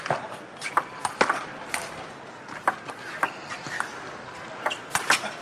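Table tennis ball clicking off the rubber bats and the table during a fast rally, a quick, irregular series of sharp knocks over the steady murmur of an arena crowd.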